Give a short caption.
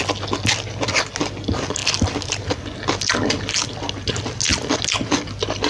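Close-miked chewing of a mouthful of rice with fried tilapia eaten by hand, with many irregular crunches and bites. A steady low hum runs underneath.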